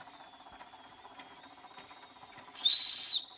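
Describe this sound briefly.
Josef Falk 143/2 toy steam engine running under steam, with a steady hiss and a fast, even beat.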